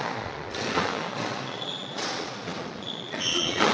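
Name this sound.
squash ball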